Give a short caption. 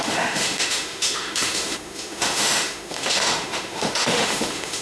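A tape-wrapped cardboard shipping box being torn open: irregular ripping and crackling of packing tape and cardboard flaps.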